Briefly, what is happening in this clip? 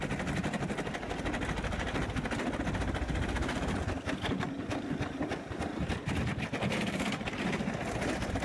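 Summer bobsled running fast down a stainless steel trough track.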